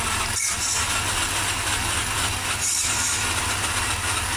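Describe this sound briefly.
HSP Brontosaurus RC monster truck's electric motor and gearbox running with the wheels spinning freely off the ground: a steady whir.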